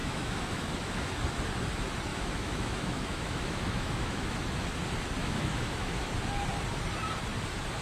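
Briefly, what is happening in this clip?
Floodwater rushing in a torrent down a street, a steady even rush.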